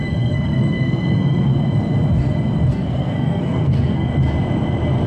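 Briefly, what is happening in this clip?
Stadler Citylink tram-train running on street track.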